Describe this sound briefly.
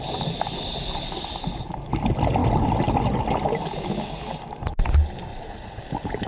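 Scuba regulator breathing heard underwater.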